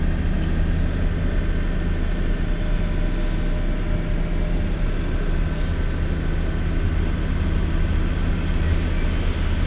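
Diesel engine of a heavily loaded truck pulling steadily up a long climb, heard from inside the cab as a low, even drone. The truck is struggling under its load on the gradient.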